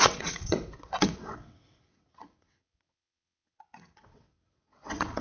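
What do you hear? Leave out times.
A plastic blister pack and its cardboard backing handled and pulled apart by hand, crackling and scraping in irregular bursts.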